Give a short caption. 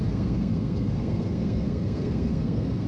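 Jet airliner cabin noise in flight: the steady, even rumble of the engines and rushing air, heard inside the passenger cabin.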